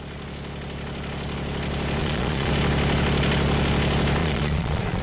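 An engine running with a rapid low pulsing. It grows louder over the first three seconds, holds steady, then drops away sharply near the end and fades out.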